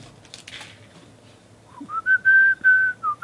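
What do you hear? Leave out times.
A person whistling a short phrase: a few high notes.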